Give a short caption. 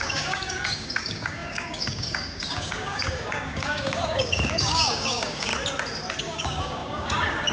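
Basketball bouncing on a hardwood gym floor during play, with players' voices echoing around the hall.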